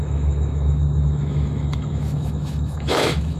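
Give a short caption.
Night insects trilling steadily over a low hum, with soft footsteps on grass.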